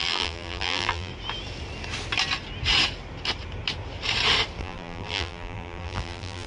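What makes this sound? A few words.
spade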